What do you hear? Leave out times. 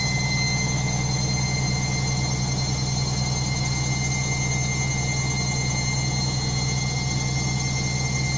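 Logik washing machine spinning its drum at a steady speed during an intermediate spin: a steady motor hum with a thin high whine over it.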